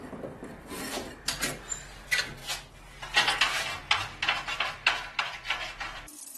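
Steel knife blade clinking and knocking against a tall steel quench tank as it goes in for heat treat: a run of sharp metallic clicks and clanks, thickest in the middle, that stops abruptly near the end.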